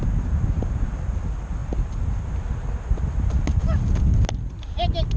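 Wind rumbling on the microphone, then a single sharp crack of a cricket bat striking the ball, followed by short shouted calls.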